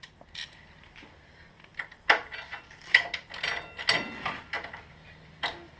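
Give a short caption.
Hand ratchet wrench clicking on the bolts at a motorcycle's front fork and brake caliper, with metallic tool clinks. A few single clicks come first.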